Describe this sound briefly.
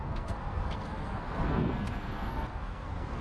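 Steady road traffic on a busy city street, cars and a bus running alongside.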